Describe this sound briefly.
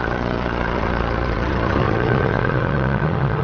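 Small flatbed tipper truck's engine running steadily.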